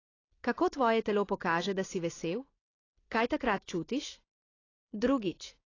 Speech > Solo speech
women, speech, questions, emotions, cards, happiness. The sounds were created using the WooTechy VoxDo app, where we converted the text with questions into an audio recording.